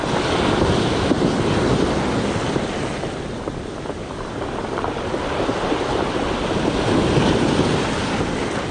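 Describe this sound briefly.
Sea waves breaking and washing over a pebble shore.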